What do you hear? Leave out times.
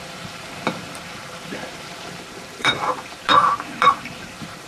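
Potato curry frying in a wok, a steady sizzle.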